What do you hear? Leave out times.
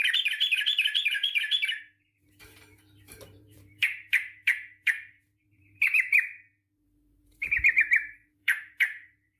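Yellow-vented bulbul singing.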